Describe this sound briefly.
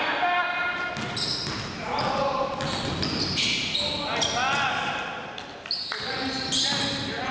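Pickup-style basketball game in a large gym hall: the ball bouncing and players' sneakers and footsteps on the hardwood court, with indistinct shouts from the players.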